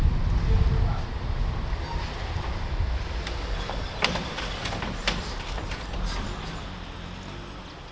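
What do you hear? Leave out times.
Vehicle engine and tyre noise as an SUV drives off a hand-cranked river ferry over its metal deck plates.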